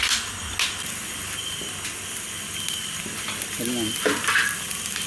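Chicken sizzling on a grill: a steady hiss with a few sharp crackles in the first second. A short voice is heard about four seconds in.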